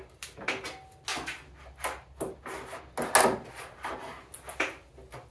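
A metal hand tool prying the hardboard backing off a wooden mirror frame: irregular clicks, scrapes and wooden knocks as the back is worked loose. The loudest knock comes a little past halfway.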